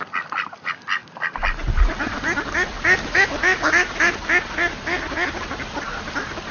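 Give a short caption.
Ducks quacking, a flock calling over one another.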